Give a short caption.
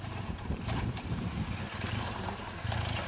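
BMW R 1200 GS adventure motorcycle's flat-twin boxer engine being ridden off-road, the throttle opened and closed in repeated surges as it climbs a dirt mound.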